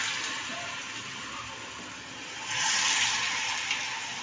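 Potato and buckwheat-flour pakoras deep-frying in hot oil in a small pan: a steady sizzle that swells louder for about a second, about three seconds in.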